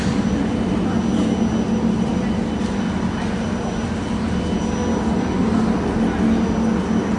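Kawasaki-CRRC C151B metro electric multiple unit giving off a steady hum and rumble from its electrical equipment and wheels, with a few faint clicks.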